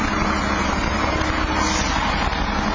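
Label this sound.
vehicle engine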